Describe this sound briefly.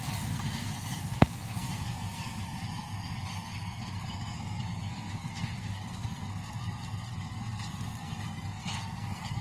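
Bizon Z056 combine harvester's diesel engine running steadily in the distance while harvesting, a constant low hum.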